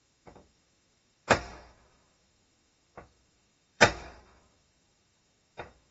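Two heavy hammer blows on the end of a steel chuck-key bar resting on a bench vise's anvil, about two and a half seconds apart, each ringing briefly, with fainter clicks in between. The blows mushroom the bar's end so it sits tight in a hole drilled too big.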